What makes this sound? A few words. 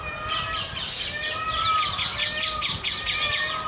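parakeet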